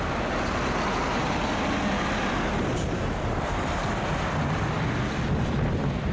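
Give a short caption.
Heavy diesel trucks driving past, a steady mix of engine and tyre noise.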